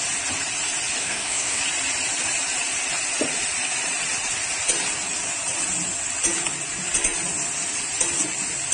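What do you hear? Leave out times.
A metal spatula scraping and knocking against a metal kadai, in short irregular strokes, while star fruit pieces frying in oil are stirred. Under it runs a steady hiss from the hot pan.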